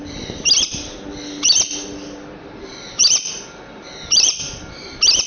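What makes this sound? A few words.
lorikeet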